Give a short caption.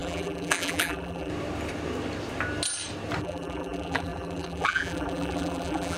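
Metal lathe running with a steady hum, with several sharp metallic clinks as the tool post and carriage are worked.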